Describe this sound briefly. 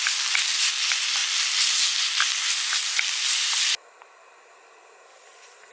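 Beef, tomatoes and onion sizzling loudly in a frying pan on a gas-canister camping stove.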